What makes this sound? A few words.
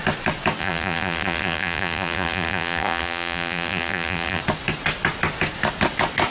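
ink dauber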